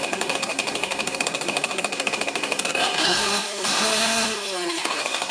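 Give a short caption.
Husqvarna 266 XP two-stroke chainsaw running steadily on a custom-built expansion pipe in place of its stock muffler.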